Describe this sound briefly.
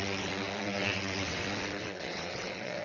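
Engines of 125cc four-stroke underbone racing motorcycles going past at speed, several engine notes overlapping, their pitch wavering up and down slightly.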